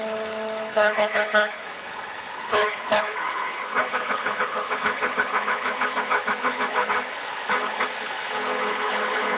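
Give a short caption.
Heavy-duty tow truck air horns blown in long steady blasts and bursts of short toots as the trucks pass, with a siren rising and falling faintly underneath.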